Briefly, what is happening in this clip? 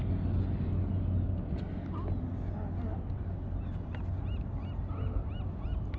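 A gull calling.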